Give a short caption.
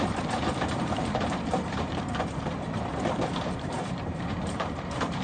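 Claas tractor engine running steadily under load while the Massano RSE300 implement with cage roller works stony soil. Its rotor gives off a continuous, irregular crackle and clatter of stones and clods being struck and crushed.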